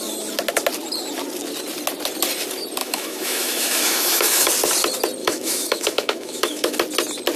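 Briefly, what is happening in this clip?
Dense undergrowth being hacked and torn down by hand with a knife: leaves and branches rustle and thrash, with many sharp, irregular snaps and chops of twigs and stems.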